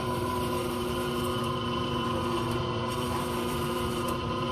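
Vevor 10-inch electric meat slicer running with a steady motor whine and hum while slabs of hot-smoked bacon are pushed through the spinning blade. The sound stops abruptly near the end.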